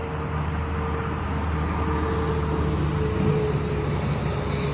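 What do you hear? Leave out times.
Fishing tackle being handled and cast from a small boat: scattered sharp clicks and knocks from the rod, reel and boat.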